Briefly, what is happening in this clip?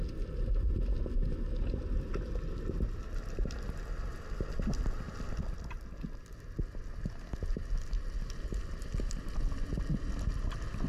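Underwater sound through an action camera's housing: a steady, muffled low rumble of moving water, with scattered short clicks and crackles.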